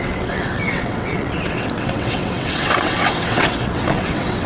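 A picture book's page being turned, a short rustle of paper about halfway through, with a few faint bird chirps in the first second.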